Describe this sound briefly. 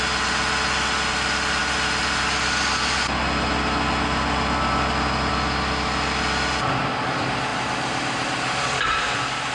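Truck engine and the hydraulic drive of a Palfinger PK7.001 SLD knuckleboom crane running steadily while the crane is operated. The hum changes abruptly several times.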